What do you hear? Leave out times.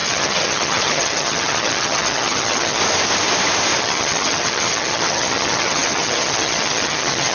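Heavy rain falling steadily on roofs, cars and wet pavement, an even hiss with no let-up.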